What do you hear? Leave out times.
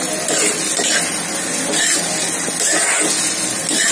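Steel spoon stirring and scraping thick sooji halwa around a hot kadhai, the ghee in it sizzling, with repeated clicks of metal on the pan; the halwa is cooked through and ready.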